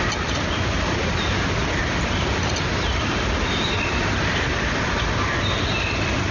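Woodland ambience: a steady rushing hiss with short bird chirps scattered through it and a few faint clicks.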